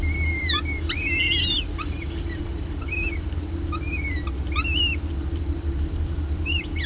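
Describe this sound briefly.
Peregrine falcon chicks giving thin, high begging chirps while being fed.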